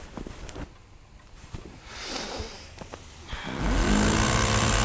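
Bedding rustling as someone sits up in bed. Then, nearly four seconds in, an electric rotary hammer starts up and drills steadily and loudly, its pitch rising briefly as it spins up.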